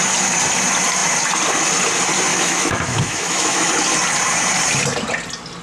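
Kitchen tap running into a sink as a cutting board is rinsed, with two knocks about three seconds in. The water shuts off about five seconds in.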